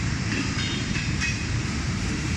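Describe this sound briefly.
Freight train rolling past at close range, its tank cars and other freight cars clattering over the rails with scattered sharp clicks.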